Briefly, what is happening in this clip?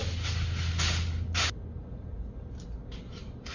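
Rustling and scraping handling noises.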